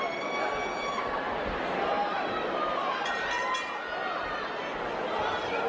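Boxing ring's end-of-round signal: a steady high tone for about a second that cuts off suddenly, over the hall's crowd noise and shouting. A few sharp clinking strikes with a brief high tone follow about three seconds in.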